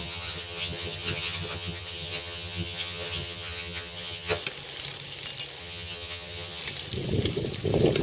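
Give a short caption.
Shrimp sizzling steadily in hot olive oil in a stainless-steel frying pan.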